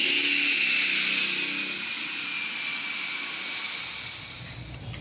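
Fighter jet engine whining with a rush of hiss, the whine falling slowly in pitch as it fades.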